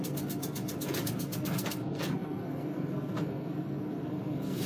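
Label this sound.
frying meat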